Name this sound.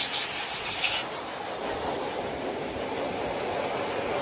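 hair dryer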